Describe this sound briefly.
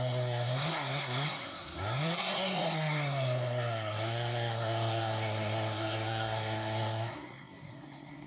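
Two-stroke gas chainsaw cutting into the base of a standing redwood trunk. It revs up, dips and picks up again a couple of times.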